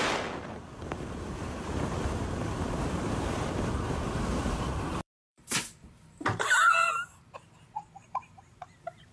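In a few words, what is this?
wind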